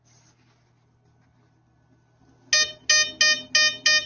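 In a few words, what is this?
metal detector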